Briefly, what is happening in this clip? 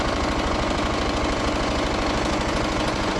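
Electric sewing machine running at speed, stitching canvas over foam underlayment.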